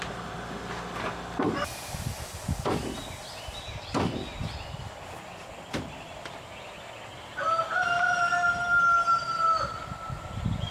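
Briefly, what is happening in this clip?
Pneumatic framing nailer firing nails into wooden roof framing, over a dozen sharp shots at uneven intervals.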